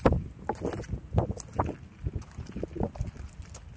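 Footsteps crunching on a dry gravel trail, a few a second and uneven, with wind buffeting the microphone.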